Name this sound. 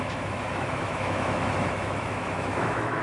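machinery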